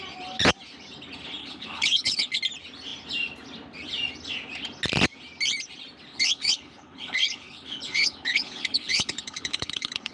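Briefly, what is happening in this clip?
A flock of masked and Fischer's lovebirds chirping and twittering without pause, a dense overlapping chatter of quick high chirps.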